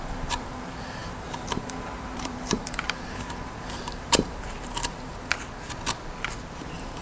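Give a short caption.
Bench chisel pushed by hand, paring end-grain wood to clear waste from a bowtie mortise. It makes a series of short, irregular crunching snicks as each small cut is taken.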